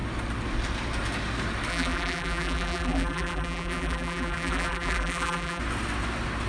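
Hornby OO-gauge A4 Silver Link model locomotive and its coaches running steadily along the layout track: a continuous even whirr of the small electric motor and wheels on the rails, with a faint low hum under it.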